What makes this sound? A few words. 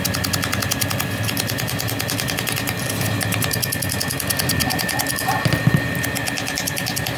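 sponge dauber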